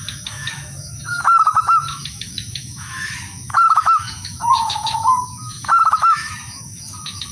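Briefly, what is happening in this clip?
Male zebra dove (perkutut) singing.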